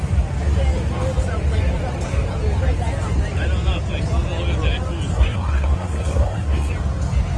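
Indistinct voices of people talking, too unclear to make out, over a constant low rumble.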